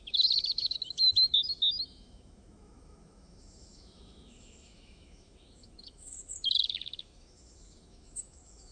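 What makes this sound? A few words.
bird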